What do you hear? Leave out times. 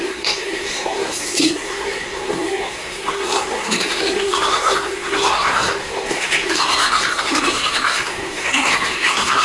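A toothbrush scrubbing teeth: quick, irregular brushing strokes that keep going without a break, over a faint steady hum.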